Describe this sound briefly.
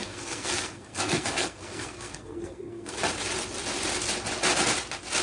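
Plastic wrapping of a toilet-paper multipack rustling and crinkling in several bursts, with soft knocks of paper rolls being handled and stacked, over a faint steady hum.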